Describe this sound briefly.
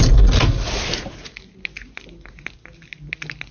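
Volkswagen flip-key remotes clinking together as they are handled.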